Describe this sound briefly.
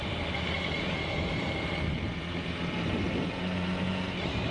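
Sport motorcycle engine heard from the rider's seat, revs rising as it pulls away.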